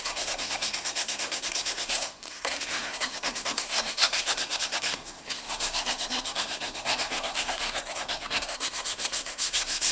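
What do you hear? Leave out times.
Hand sanding of a walnut knife handle with 180-grit sandpaper: fast back-and-forth rubbing strokes with a few brief pauses.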